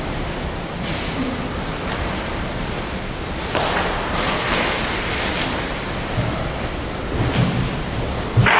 Župné námestie, Bratislava-Staré Mesto, Slovakia - Kostel sv. Štefana Uhorského
Interiér kostela, zvenku jsou slyšet kluci na skejtbordech
Bratislava, Slovensko, 16 February 2022, ~17:00